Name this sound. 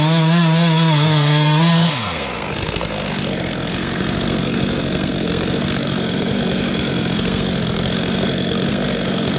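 chainsaw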